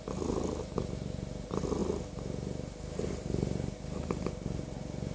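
Domestic cat purring while having its chin and head stroked: a faint, low purr that swells and fades with each breath.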